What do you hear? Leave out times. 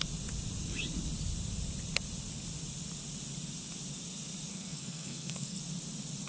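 Steady high buzz of summer insects.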